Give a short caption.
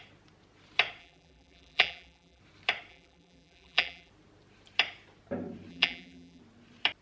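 A white ceramic knife slicing kiwi and banana on a wooden cutting board.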